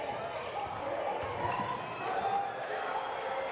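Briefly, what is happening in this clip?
Basketball game sounds in a gymnasium: a ball dribbling and bouncing on the hardwood floor amid the chatter and shouts of players and spectators, echoing in the large hall.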